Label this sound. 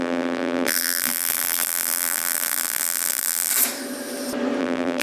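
MIG welder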